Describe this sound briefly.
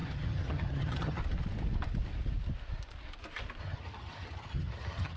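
Mountain bike descending rocky dirt singletrack, heard from a camera mounted on the rider: wind buffeting the microphone over tyre rumble, with a few sharp clacks as the bike rattles over rocks.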